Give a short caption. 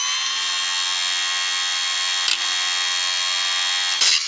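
Grinder motor of a homemade cam-driven band saw blade sharpener, running steadily while it sharpens a Wood-Mizer silver tip bandsaw blade.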